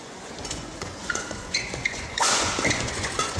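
Badminton doubles rally: sharp racket strikes on the shuttlecock and short shoe squeaks on the court floor, with crowd noise swelling about halfway through.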